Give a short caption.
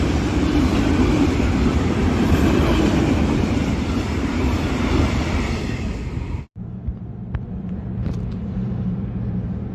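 Freight train wagons passing close at speed, wheels running on the rails.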